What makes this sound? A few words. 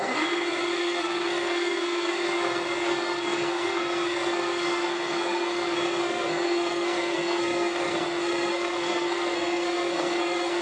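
milling machine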